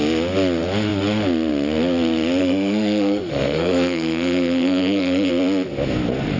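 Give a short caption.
KTM MX2 motocross bike's engine at race pace, its pitch rising and falling again and again as the rider opens and shuts the throttle and shifts through the gears.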